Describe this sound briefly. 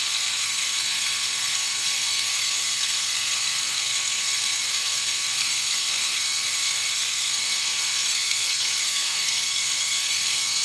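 Lego Technic 8258 crane truck's motor and plastic gear train whirring steadily as the crane boom moves.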